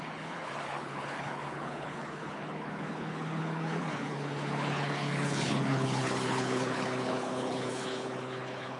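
Engine drone over a steady roar, rising to its loudest about five and a half seconds in and then fading, its pitch stepping down twice along the way.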